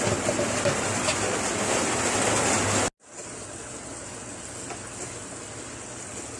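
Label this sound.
simmering food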